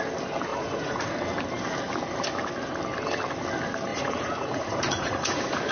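Pot of rigatoni pasta boiling hard under a mesh splatter screen, a steady bubbling with scattered small pops. Near the end come a few sharper clicks and a brief low thump.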